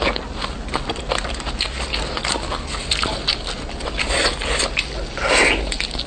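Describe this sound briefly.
Close-miked eating of a whole spiced chicken: biting, chewing and tearing the meat from the bone by hand.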